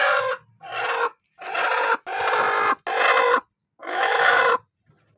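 Broody Aseel hen giving six harsh, rasping calls in quick succession, each about half a second long, as a hand is pushed onto her on the nest.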